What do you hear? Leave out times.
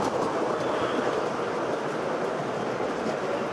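O-gauge tinplate model train running on its track, its wheels making a steady rolling noise.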